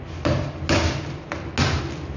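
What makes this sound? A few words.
fork and pot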